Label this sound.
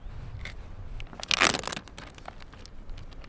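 plastic bag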